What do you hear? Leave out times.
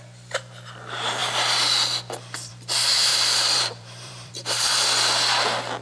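A man blowing up a rubber balloon by mouth.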